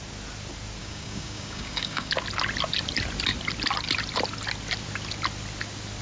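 Water sloshing in two carried wooden buckets, heard as a quick, irregular run of light knocks, clicks and splashes. It starts about one and a half seconds in and fades out a little over a second before the end, after a faint hiss.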